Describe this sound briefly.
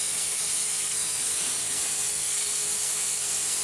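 Steady hiss and crackle of the welding arc from a CRC-Evans P625 automatic pipeline welding head running a girth weld on steel pipe, with a steady hum underneath.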